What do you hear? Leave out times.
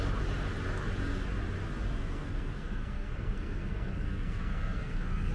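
City street traffic: vehicle engines running steadily.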